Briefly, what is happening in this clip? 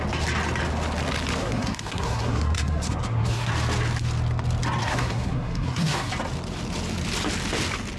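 Plastic bags rustling and crinkling while aluminium drink cans and glass bottles clink and knock together as they are handled and sorted, with many short sharp knocks throughout.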